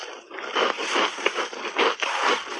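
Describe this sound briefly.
Crunching of shaved ice coated in milk powder being bitten and chewed: a dense, irregular run of crisp crunches and crackles.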